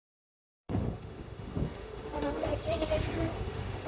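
Wind buffeting the microphone as a low, steady rumble, which starts suddenly about a second in after dead silence. Faint voices come through under it in the second half.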